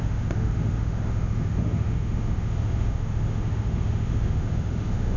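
Passenger ship's engines running steadily at cruising speed: a loud, even, low drone, over the rush of the wake along the hull.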